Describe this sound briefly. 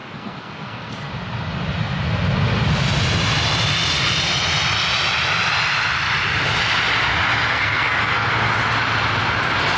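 Jet engines of Airbus A320-family airliners landing.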